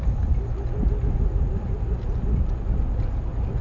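Wind rumbling steadily on the microphone of a camera on a moving e-bike, with road noise from riding over asphalt.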